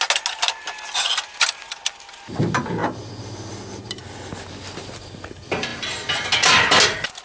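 Aluminium motorcycle ramp sections clanking and rattling as they are handled and set on a pickup's tailgate, with a louder clatter about six seconds in. A low steady hum runs underneath through the middle.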